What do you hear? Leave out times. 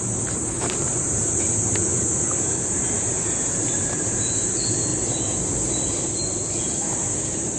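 A steady, high-pitched insect drone over a low background rumble, with scattered short bird chirps.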